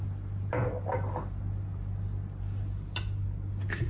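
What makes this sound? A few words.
cabbage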